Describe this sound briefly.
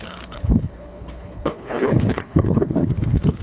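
'Indescribable' consumer firework cake firing a long, unbroken run of shots: repeated launch thumps and bangs from aerial bursts, with crackling between them.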